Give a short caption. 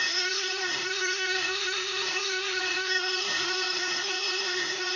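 Stepper motors of a CNC flat coil winder whining steadily as it lays extremely fine wire into a spiral coil, with a low regular pulsing underneath.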